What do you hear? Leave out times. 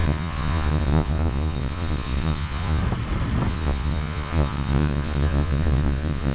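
Wind buffeting the microphone.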